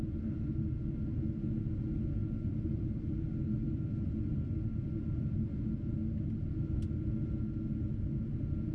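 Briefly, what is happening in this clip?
Steady low cabin drone of a Boeing 777-200 airliner in flight, heard inside the passenger cabin, with a faint steady whine above it.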